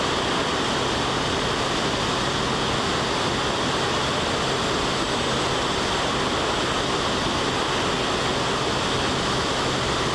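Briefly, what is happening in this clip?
Steady rush of wind over a camera mounted outside an aerobatic biplane in flight, with the engine and propeller droning underneath at a constant pitch.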